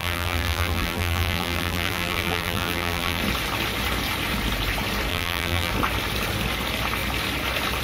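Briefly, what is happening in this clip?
Steady rush and trickle of running water.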